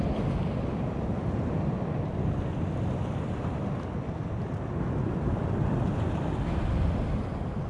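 Steady wind rumble on the microphone with water lapping against a kayak hull.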